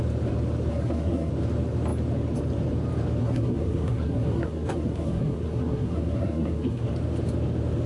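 Steady low rumble of a KiHa 72 diesel railcar heard from inside its passenger cabin as it runs in slowly to a station, with a few short clicks scattered through.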